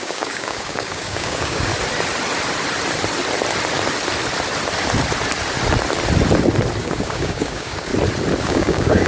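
Hailstones pelting the road, pavement and parked cars in a dense, steady hiss of small impacts. From about halfway through, gusts of wind buffet the microphone with a low rumble.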